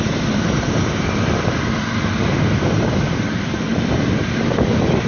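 Boeing 777's jet engines running on the runway: a steady broad rumble and hiss with a faint low hum through it.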